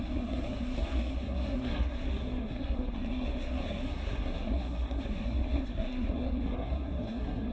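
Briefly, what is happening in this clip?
Vespa scooter engine running at a steady cruise, heard from a camera mounted on the moving scooter, with heavy wind noise on the microphone.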